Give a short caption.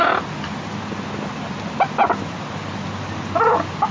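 Backyard chickens, Polish and Brahma hens, clucking: short calls now and then.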